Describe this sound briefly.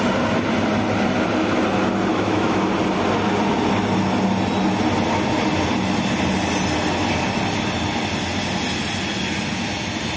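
Freight train passing.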